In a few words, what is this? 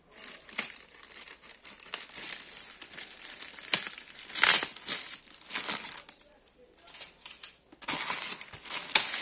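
plastic bag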